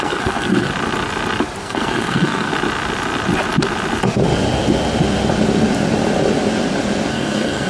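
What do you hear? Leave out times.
Underwater recording.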